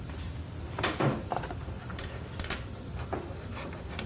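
A handful of sharp clicks and clatters, like small hard objects being handled, bunched between about a second in and near the end, over a steady low room hum.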